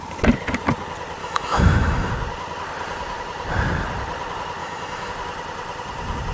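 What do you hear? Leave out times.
Honda Africa Twin CRF1000L's parallel-twin engine idling steadily while stopped at a traffic light.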